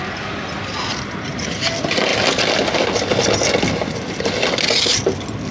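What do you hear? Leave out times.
Hand-held potato peeler scraping the skin off raw potatoes in short, repeated scratchy strokes.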